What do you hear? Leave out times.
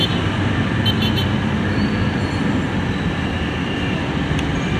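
Dense road traffic: the steady rumble and hum of many stopped and crawling cars, vans and lorries.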